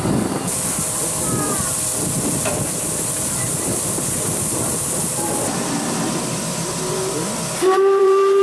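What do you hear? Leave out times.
Steam locomotive 50 3610, a Deutsche Reichsbahn class 50 2-10-0, hissing steam.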